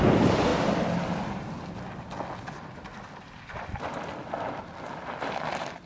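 SUVs driving fast on a dirt road: a loud rush of engine and tyres on dirt about half a second in that fades away, then a few weaker passing swells.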